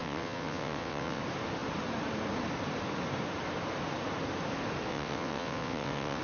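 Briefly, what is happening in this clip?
River water rushing over stones and gravel: a steady, even noise.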